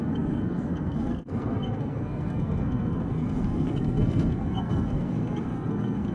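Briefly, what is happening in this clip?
A van driving on the road, heard from inside the cab: a steady engine hum with tyre and wind noise. It breaks off briefly several times where short clips are joined.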